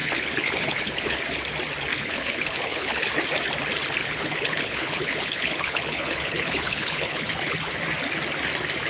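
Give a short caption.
Shallow stream water rippling and splashing over rocks, heard close up as a loud, even rush.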